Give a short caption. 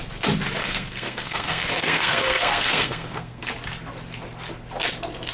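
Sealed cardboard box being opened by hand: knocks and scrapes of the box with two long stretches of tearing and rustling as packing tape is cut and pulled, and scattered clicks.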